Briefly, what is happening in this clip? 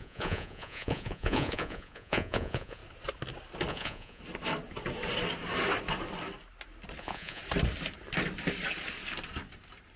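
Irregular knocks, clicks and scrapes of hands handling a furnace's 1-inch air filter at its sheet-metal filter slot.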